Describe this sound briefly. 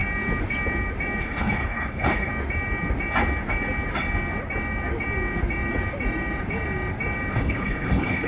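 Loaded freight wagons rolling past with a low rumble and sharp wheel clacks over the rail joints.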